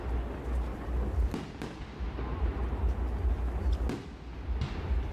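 Aerial fireworks shells bursting: three sharp bangs, two in quick succession about one and a half seconds in and another about four seconds in, over a steady low rumble.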